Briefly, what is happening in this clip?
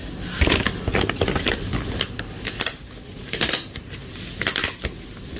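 Roasted whole coffee beans clattering against a glass swing-top jar as they are poured in and handled, many small clicks and rattles.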